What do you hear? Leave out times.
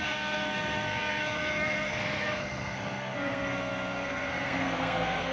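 S160 excavator's diesel engine running under working load while it digs mud, its several steady tones shifting in pitch as the machine works.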